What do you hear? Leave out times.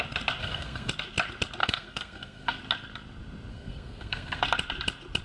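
Paintball marker firing rapid strings of shots, several volleys of quick pops separated by short pauses.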